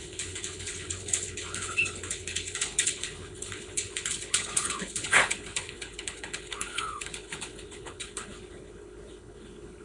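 Kittens scrabbling in a blanket-lined plastic storage tote, their claws making a busy patter of small clicks and scratches, with one louder knock about five seconds in. Three faint, short cat calls come through among the clicks.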